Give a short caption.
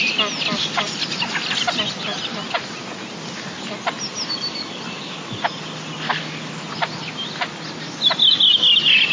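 Great crested grebe chick begging.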